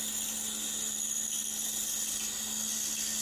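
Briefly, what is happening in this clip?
Pegas bandsaw/scrollsaw running with a fine number 9 blade, cutting steadily through a small block of buckeye with a high hiss and a low hum.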